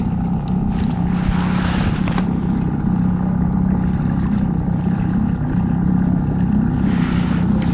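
Boat motor running steadily with an even hum, with two brief swishing noises, about half a second in and again near the end.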